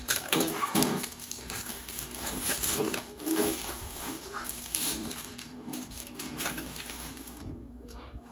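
Clear plastic packaging bag rustling and crinkling as it is torn open and pulled off a fabric rod case, with louder bursts about half a second in and again about three seconds in, then quieter near the end.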